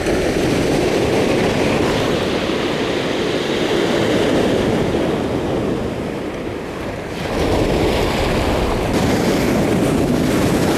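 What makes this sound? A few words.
ocean waves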